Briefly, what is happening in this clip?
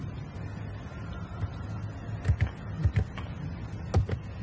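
Typing on a computer keyboard: irregular keystrokes in short runs, with pauses between them.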